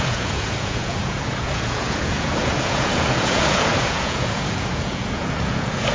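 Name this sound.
waves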